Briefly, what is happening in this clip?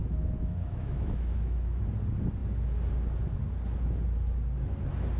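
Wind buffeting the microphone on a moving tour boat, over a steady low rumble from the boat's engine and the sound of waves and water rushing past the hull.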